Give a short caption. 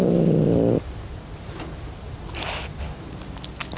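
Domestic cat growling.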